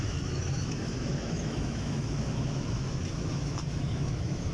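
Steady low rumble of street traffic and engines, with a single faint click a little under four seconds in.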